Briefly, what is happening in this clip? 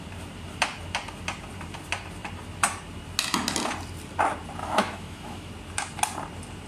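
Hand screwdriver driving screws through steel wall-mount bracket arms into the back of a flat-screen TV: irregular metallic clicks and clinks as the tip, screws and bracket knock together, over a faint steady hum.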